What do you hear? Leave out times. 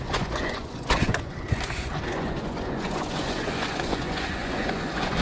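Mountain bike rolling fast over a rough dirt trail: a steady rush of tyre noise, with frequent short knocks and rattles from the bike as it hits bumps.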